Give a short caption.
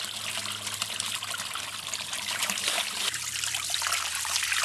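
A steady stream of water from a hose pipe splashing into an overflowing aluminium pot, with whole fish being rinsed by hand under the stream.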